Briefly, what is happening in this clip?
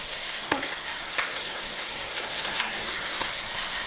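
Pork shoulder searing fat side down in a hot pan, a steady crackling sizzle.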